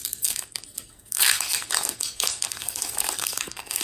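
Foil Pokémon booster pack wrapper crinkling in the hands as it is pulled and torn open at the top: a run of crackles with a short quiet gap about a second in.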